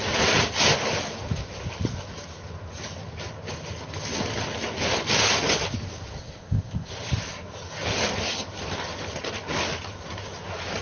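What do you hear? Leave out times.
Sheets of paper rustling and creasing as they are handled and folded by hand, in irregular strokes with a few louder rustles.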